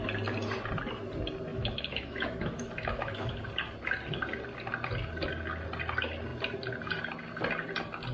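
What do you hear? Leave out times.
Sibs drip coffee maker brewing: the water heater boils and sputters while coffee drips and gurgles into the glass carafe, a steady low hum under a continual patter of small pops and crackles.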